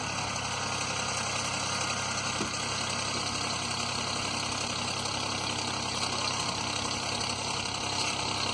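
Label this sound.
tractor engine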